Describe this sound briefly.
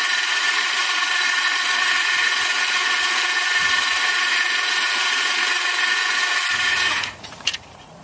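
Superwinch Winch-In-A-Bag's 12-volt electric motor running under load with a steady whine, reeling in its cable to drag a wooden post of about 30 pounds, powered from a portable jump starter.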